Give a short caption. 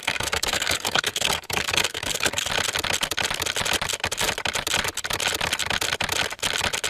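Rapid, continuous keyboard-typing clicks, the simulated keystroke sounds that the TypYo auto-typing program plays while it sends code into an editor.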